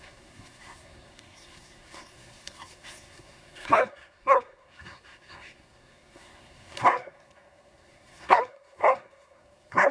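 Samoyeds barking: six short single barks in the second half, the first two close together, then one, then a quick pair and a last bark.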